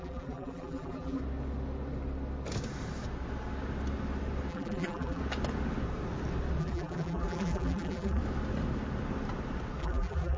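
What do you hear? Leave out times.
Suzuki Jimny Sierra on the move: a steady engine drone with tyre and road noise. The engine note steps to a new pitch a few times as speed changes, with a few brief clicks and rattles.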